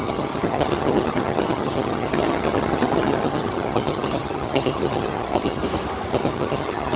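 Indian Railways express passenger coaches running past at speed: a steady rushing rumble with the wheels clattering over the rail joints in quick, irregular clicks.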